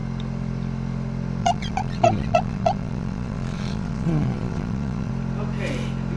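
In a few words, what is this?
voice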